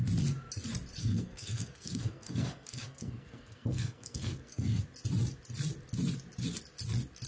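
Kitchen knife scraping the skin off a chayote root on a plastic chopping board: quick, even scraping strokes, about three a second.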